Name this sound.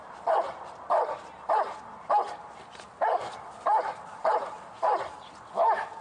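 dog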